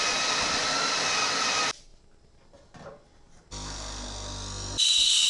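Espresso machine with a built-in grinder. The grinder runs for about two seconds. After a pause the pump hums briefly, and then the steam wand hisses loudly while milk is frothed.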